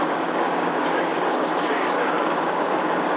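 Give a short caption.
Steady engine drone and tyre noise inside the cabin of a car with a 1.9 diesel engine, driving along a winding road.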